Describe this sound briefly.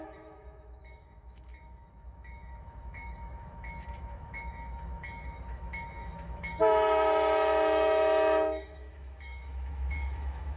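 A diesel locomotive's multi-note air horn sounds four blasts in the pattern long, long, short, long, the standard grade-crossing signal.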